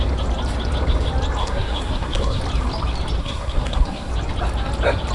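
Steady low rumble with faint trickling and dripping water and a few light clicks and taps.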